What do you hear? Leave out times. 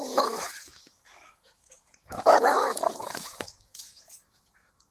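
Dogs play-fighting, growling and barking in three short bouts.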